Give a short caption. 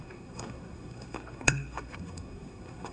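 A person eating alone: a metal fork clicks and scrapes against a plate, with faint chewing, as scattered soft clicks over a low room hum.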